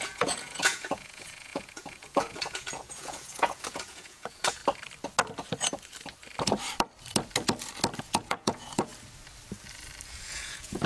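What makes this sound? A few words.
chopping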